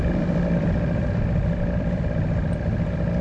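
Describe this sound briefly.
Wind rushing over the microphone, with a boat's motor running steadily underneath.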